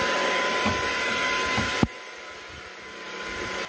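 A household appliance motor runs with a steady rush of air. About halfway through it cuts off abruptly with a click, and a quieter hiss follows, ending shortly before the close.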